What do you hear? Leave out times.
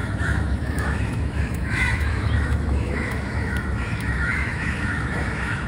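Harsh animal calls, many short ones overlapping in an irregular chatter, going on throughout over a steady low rumble.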